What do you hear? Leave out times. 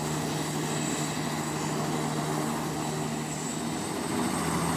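Sikorsky S-58T helicopter's twin turbine engines running with the main rotor turning on the ground: a steady engine drone under a high whine.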